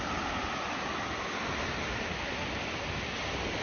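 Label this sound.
ocean surf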